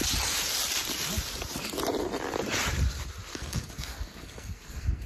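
Footsteps through dry leaf litter and brush: an irregular run of rustles and small cracks.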